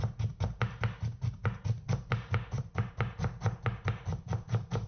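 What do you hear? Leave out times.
Chef's knife cutting ginger on a plastic cutting board.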